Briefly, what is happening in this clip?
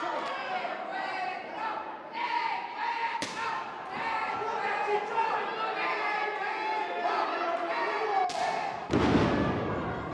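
Lucha libre crowd shouting throughout in a large hall.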